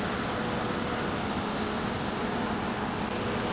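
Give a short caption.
Large farm machine's diesel engine running steadily: a constant hum under a dense rushing noise.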